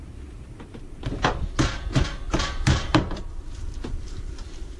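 Hands handling something at a kitchen sink: a run of quick, sharp knocks and rustles starting about a second in and lasting about two seconds, over a low steady hum.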